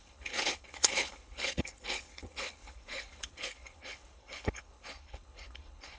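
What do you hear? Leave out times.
Ridged potato chip being bitten and chewed, faint crunches.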